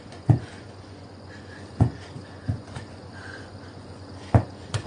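Dull, irregular thumps of a small Nerf foam basketball being bounced and tossed, about seven in all with a quick pair near the end, over a faint low room hum.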